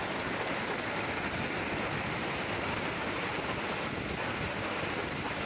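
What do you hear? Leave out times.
Hailstorm with heavy rain pelting a paved street and square: a loud, dense, steady hiss of falling hailstones and rain.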